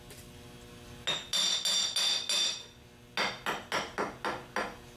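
A hammer tapping the nose housing of a Delco 37MT starter to seat it on the drive end: about eleven quick metal strikes in two runs, each with a short ring.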